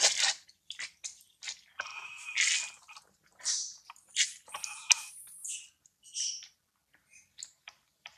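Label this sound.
monkey chewing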